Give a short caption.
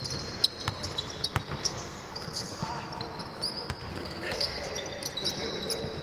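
Basketballs bouncing repeatedly on a hardwood court, many sharp thuds, mixed with short high-pitched squeaks of sneakers on the floor. Players' voices call out now and then.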